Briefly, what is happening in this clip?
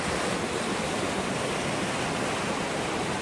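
Stream rushing over boulders in small waterfalls and rapids.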